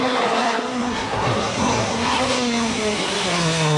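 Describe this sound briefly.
Several Peugeot rally cars, one after another, at full racing speed through bends: their four-cylinder engines rev high, with the pitch climbing and dropping again and again through gear changes and lifts for corners. There is some tyre squeal.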